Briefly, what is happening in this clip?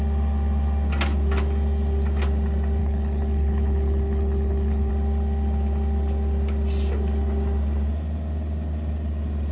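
Compact excavator's diesel engine running steadily as the machine crawls up a steep dirt slope on its tracks, with a few sharp metal clanks.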